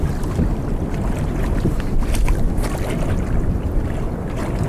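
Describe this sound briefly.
Wind buffeting the microphone over water sloshing against a small boat's hull, with several light knocks.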